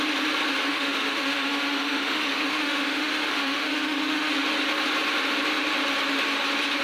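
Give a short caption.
Ring spinning frames running at speed: loud, steady machine noise with a constant hum.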